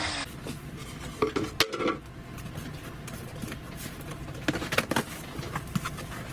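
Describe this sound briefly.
Cordless drill running a screw out of a wooden crate.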